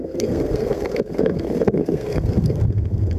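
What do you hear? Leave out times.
Muffled underwater water noise picked up by a submerged camera: a steady, wavering gurgle and wash of moving water.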